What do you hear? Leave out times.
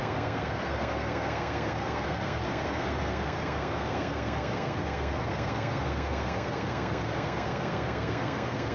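Diesel engines of a Chizu Express HOT7000-series diesel multiple unit running as the train pulls out of the station.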